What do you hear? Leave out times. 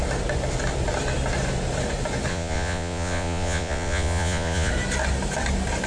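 Coffee being stirred in a stainless steel mug: light, irregular clinks over a steady low hum.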